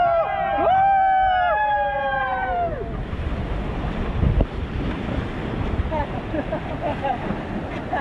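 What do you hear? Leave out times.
Rafters whooping and yelling in long, drawn-out calls over the loud rush of whitewater rapids. The rushing water carries on alone for a while.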